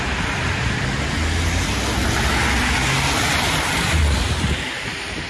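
Road traffic on a wet, slushy street: car tyres hissing through slush as vehicles drive past, over uneven low rumbling from wind on the microphone, loudest about four seconds in.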